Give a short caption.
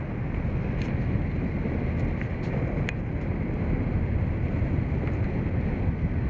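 Steady wind buffeting the microphone and road noise from a bike riding along a paved road.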